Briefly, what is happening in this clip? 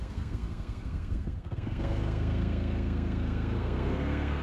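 Honda Super Cub C125's air-cooled single-cylinder four-stroke engine and exhaust running under way while riding.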